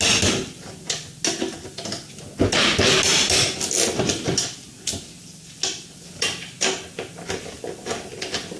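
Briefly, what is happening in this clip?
Gloved hands working on the 2001 Yamaha R1's windscreen and upper fairing: scattered small clicks and taps of plastic and fasteners.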